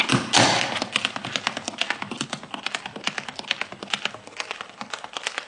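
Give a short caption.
Tap shoes striking a stage floor in an unaccompanied tap-dance routine.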